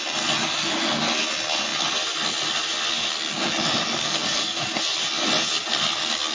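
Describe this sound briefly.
200 W pulsed fiber laser cleaner ablating dark marks off a wood surface: a steady, dense hiss with a fast flutter while the beam scans.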